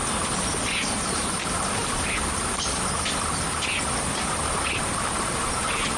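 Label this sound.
insect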